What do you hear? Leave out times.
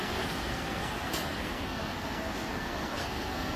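Steady road and tyre noise of a car cruising on an expressway, with a few short sharp clicks.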